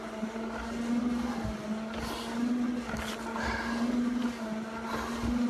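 A firefighter breathing on air through a full-face SCBA mask, with a couple of hissing inhalations through the regulator. Beneath them runs a steady machine hum that swells in a regular beat about every second and a half.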